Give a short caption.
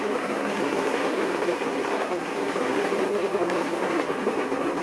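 Racing motorcycle engine running steadily.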